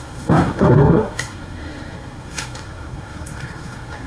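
Tape pulled off the roll in a short rasping rip about half a second in, then a few faint clicks and rustles of hands wrapping it around the fuses.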